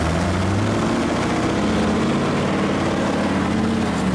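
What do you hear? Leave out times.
Mercedes-Benz 8x8 trial truck's diesel engine revving hard under load.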